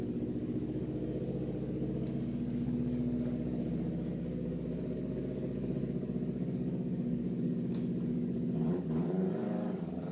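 Honda CBR250RR motorcycle with an Akrapovic racing exhaust running loud and steady at low revs as it rolls off. About eight and a half seconds in, the pitch starts rising and falling with the throttle.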